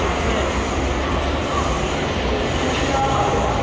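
Steady shopping-centre background noise with a low rumble and faint voices.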